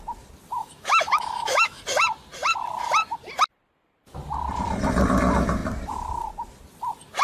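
Zebra calling: a rough, drawn-out bray followed by a run of short, high yelping barks, about two a second. The whole call sounds twice, with a short break just before halfway.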